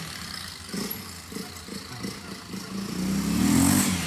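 Honda XRE 300 motorcycle's single-cylinder engine running as it is ridden about, with uneven throttle pulses and one rev that rises and falls between three and four seconds in, the loudest moment. Its exhaust sound has been altered by a washer fitted in the exhaust.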